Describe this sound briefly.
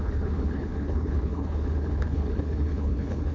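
Steady low rumble of a car's engine and tyres, heard from inside the moving car's cabin.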